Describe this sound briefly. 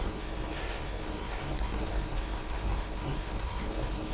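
Steady electrical hum and hiss, with faint clicks scattered throughout.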